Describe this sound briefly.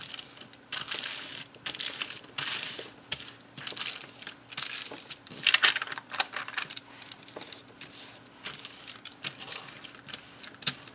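Paper rustling and crinkling as sheets of tracing paper and white card are handled, smoothed flat and shifted by hand: a run of short swishes and light taps.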